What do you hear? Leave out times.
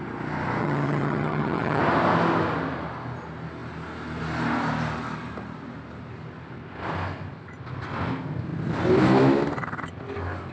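Motor vehicles passing on a nearby road, their engine noise rising and falling in several swells.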